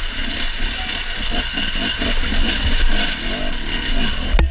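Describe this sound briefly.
Husqvarna two-stroke enduro motorcycle engine revving on and off the throttle as the bike picks its way over riverbed boulders, with knocks and scrapes of the bike on rock.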